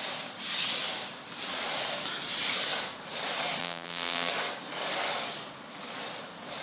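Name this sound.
floor applicator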